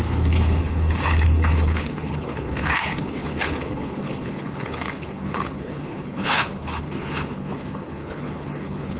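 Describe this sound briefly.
Close-up eating of crispy fried chicken by hand: repeated crunching bites and chewing of the crisp coating, in short irregular snaps, over a steady low hum.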